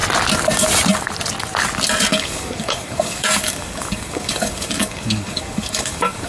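Hands mixing fishing bait in a metal bowl: irregular soft pats and squishes with sharp clinks against the bowl, the loudest about a second in, around three and a half seconds, and near the end.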